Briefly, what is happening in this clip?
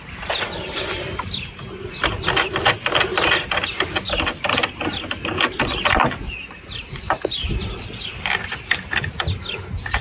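Birds chirping, with clusters of small clicks and rattles from hardware being handled.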